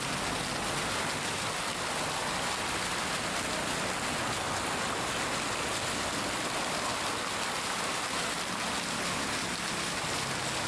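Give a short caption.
Fountain water jets splashing steadily into a shallow pool, a constant rushing hiss.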